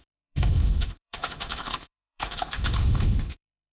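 Typing on a computer keyboard: three short runs of rapid keystrokes that stop about three and a half seconds in.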